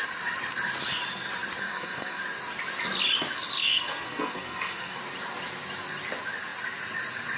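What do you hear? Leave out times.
Steady high insect-like chirring throughout.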